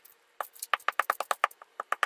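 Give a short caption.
Glue stick rubbed quickly back and forth over the back of a paper page.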